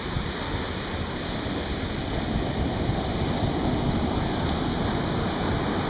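Atlantic Ocean surf breaking and washing up a sandy beach: a steady rushing wash of waves that swells louder about halfway through as a wave breaks.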